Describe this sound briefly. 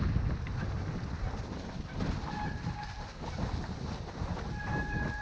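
Mountain bike riding down a dirt singletrack strewn with dry leaves: tyres rumbling over the ground and the bike rattling over bumps, with wind on the microphone.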